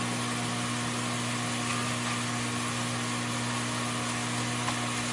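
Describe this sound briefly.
Steady mechanical hum of a running motor over a faint hiss, unchanging throughout.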